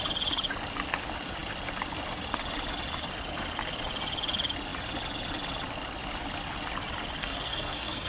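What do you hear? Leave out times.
Woodland night ambience: a small stream trickling steadily.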